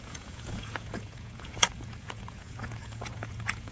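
Campfire crackling: scattered sharp pops and ticks, with one louder crack a little under two seconds in.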